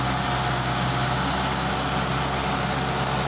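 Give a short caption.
Tractor's diesel engine running steadily as the tractor, with a front-loader bucket, drives up and passes close by.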